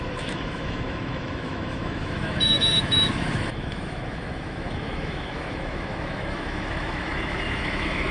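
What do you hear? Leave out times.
Road traffic passing on a wet highway: trucks and buses driving by.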